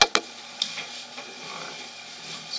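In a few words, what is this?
click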